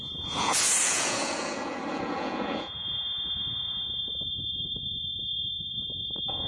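High-power model rocket motor firing at liftoff, heard close to the pad: a loud rushing hiss that peaks about half a second in and cuts off sharply about two and a half seconds in, leaving a low steady rumble. A steady high-pitched tone runs underneath.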